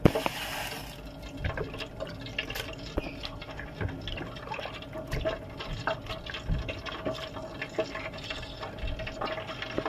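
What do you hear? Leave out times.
Pot of bissap (hibiscus) and mint leaves boiling in water: many small bubbling pops and crackles.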